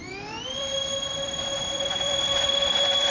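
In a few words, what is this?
model jet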